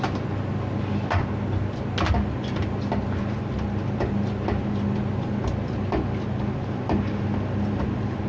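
Hands kneading ghee into stiff puri dough in a metal bowl: irregular knocks and thumps of the dough and knuckles pressing against the bowl, the loudest about one and two seconds in, over a steady low hum.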